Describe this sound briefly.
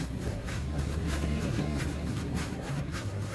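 A small hand pruning saw cutting through a bougainvillea trunk, with quick, even rasping strokes. A steady low rumble runs underneath.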